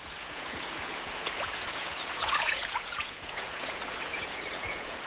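Sea surf washing over shoreline rocks, a steady hiss of moving water that swells louder about two seconds in.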